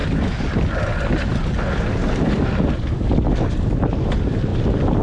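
Wind rushing over the camera microphone on a fast downhill mountain-bike run, with tyre noise on the dirt and frequent clicks and rattles from the bike.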